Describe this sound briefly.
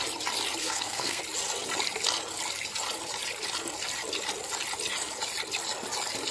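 Milk squirting from a Murrah buffalo's teats into a steel bucket under hand milking.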